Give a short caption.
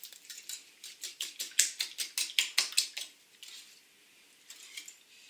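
Wire whisk beating eggs in a bowl.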